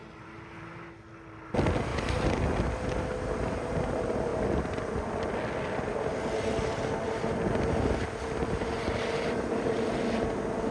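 For about two seconds a distant engine holds steady revs: the Nissan GT-R climbing the snowy ski slope. Then, with a sudden jump, a much louder and closer engine drones steadily over a rush of noise.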